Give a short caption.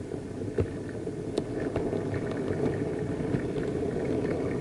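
Model railway train on the move.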